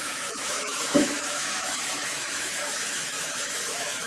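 Steady hiss of background noise through the microphone, with one brief, short low sound about a second in.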